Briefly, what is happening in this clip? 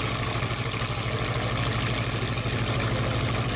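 Shvetsov M-82 (ASh-82) 14-cylinder radial aircraft engine running steadily on the ground with its propeller turning.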